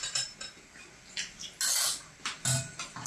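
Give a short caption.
Chopsticks and a spoon clinking and tapping against bowls and plates at a meal: irregular light clinks, a few with a short ringing tone.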